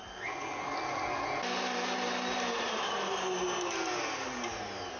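Electric stand mixer with a wire whisk beating cream cheese and butter in a glass bowl. The motor comes up to speed, steps up to a higher speed about one and a half seconds in, then slows with a falling pitch near the end.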